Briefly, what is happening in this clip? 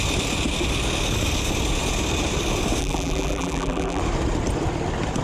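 Miniature steam train running along its track: a steady rumble and clatter of wheels on rail.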